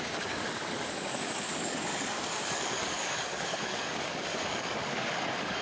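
Boeing CH-47 Chinook tandem-rotor helicopter flying low: fast rotor beat under a high turbine whine that falls slightly in pitch.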